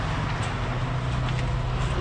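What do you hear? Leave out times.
Diesel semi-truck engine running steadily, a continuous low hum with a noisy haze over it.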